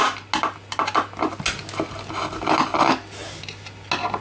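Hand screwdriver working small screws out of a circuit board in a metal avionics chassis: scattered light metallic clicks and scrapes.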